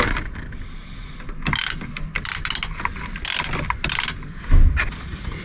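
Hand ratchet with an E12 Torx socket clicking in several short bursts as it backs out the bolt holding an air-conditioning line fitting.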